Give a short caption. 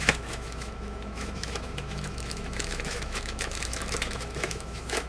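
Cardboard trading-card hobby box being opened by hand and its foil packs handled.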